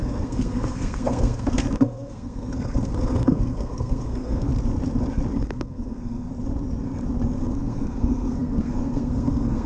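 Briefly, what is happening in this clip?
Rumble and wind rush on the microphone of an action camera riding on a cyclocross bicycle, with frequent small knocks and rattles as the bike runs over bumpy dirt and grass.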